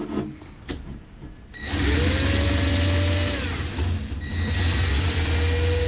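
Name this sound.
cordless drill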